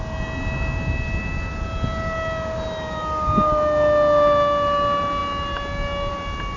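Radio-controlled model MiG-35 jet flying past, its motor making a steady high whine that grows loudest about halfway through as the pitch drops slightly. Wind rumbles on the microphone underneath.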